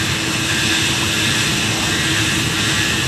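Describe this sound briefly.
Steady machine hum holding one constant tone, under an even hiss.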